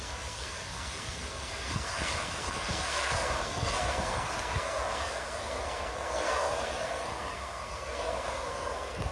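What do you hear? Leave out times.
Business jet's engines running as it rolls along the runway after landing.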